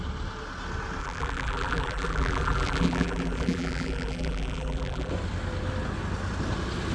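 Steady low rumble of a running motor vehicle, with a faint steady hum above it.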